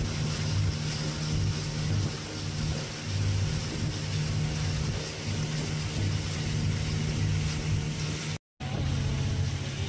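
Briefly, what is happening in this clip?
Motorboat engine running steadily under way.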